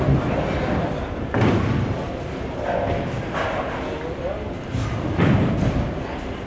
Brookpark Rd, Cleveland, OH, USA - Rollhouse Parma
At the bowling alley with the recorder on the table behind the lane while playing a full game.